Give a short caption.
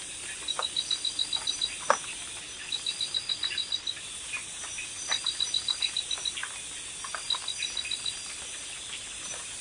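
Night insects chirping.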